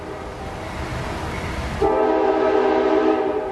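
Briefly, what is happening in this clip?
Diesel freight locomotive's multi-chime air horn blowing a series of long blasts as it approaches a grade crossing, the chord cutting off and starting again several times.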